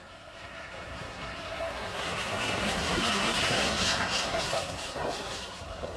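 A heavy truck pulling trailers drives past, swelling to its loudest about halfway through and then fading, with the trailers rattling and clattering as it passes.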